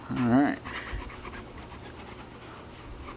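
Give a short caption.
A dog panting close by while a bone folder rubs mull cloth into wet glue on a book spine.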